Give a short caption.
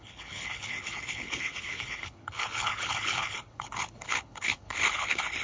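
Deer metacarpal bone being ground against a flat stone slab coated with slurry, shaping the head of a bone adze: a gritty rasping of back-and-forth strokes.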